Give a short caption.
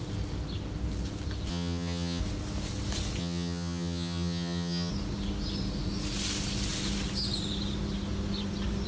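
Outdoor ambience: small birds chirping in short, repeated notes over a steady low hum.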